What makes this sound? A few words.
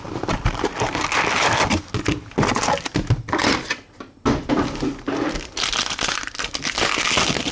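card pack wrapper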